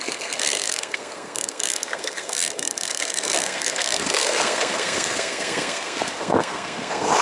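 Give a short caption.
Spinning reel being cranked by hand to wind in line with a small hooked fish, its gears clicking and whirring, over water washing against the shore rocks.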